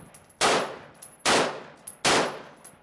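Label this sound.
rifle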